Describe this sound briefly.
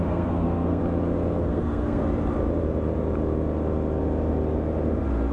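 Sport motorcycle engine running under way, heard from on the bike with wind and road noise.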